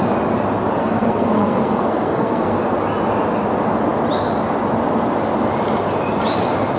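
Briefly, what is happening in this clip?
Small woodland birds calling and singing, many short high chirps scattered throughout, over a steady background rush of noise.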